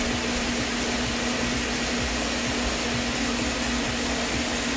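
Steady fan hum, a constant low tone over an even whir, with no other sound standing out.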